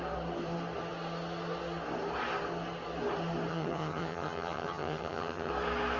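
Philco PMX600 600 W stick (immersion) blender motor running steadily with a low hum, its blade blending a thick banana-and-milk smoothie in the beaker.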